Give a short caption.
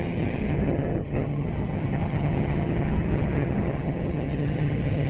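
Racing go-kart engine running hard through the laps, mixed with rushing noise at speed, steady and loud.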